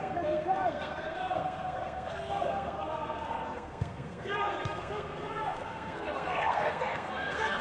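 Football players' shouts and calls on the pitch of an empty stadium, with the ball struck sharply twice, about four seconds in and again just before five seconds.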